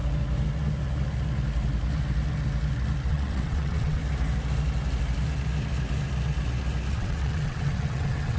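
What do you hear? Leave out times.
A 400 cubic-inch small-block Chevy V8, fed by twin Edelbrock 600 CFM carburetors and exhausting through long-tube headers into a straight exhaust, idling steadily.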